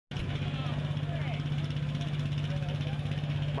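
Pulling tractor engine idling steadily with a low, even hum, cutting in suddenly just after the start.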